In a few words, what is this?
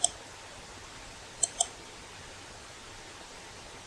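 computer mouse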